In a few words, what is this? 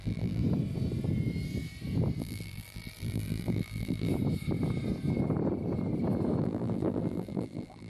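RC aircraft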